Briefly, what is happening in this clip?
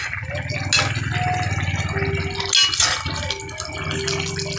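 Chicken and tomato stew simmering in a pan: the sauce bubbles over a low steady hum.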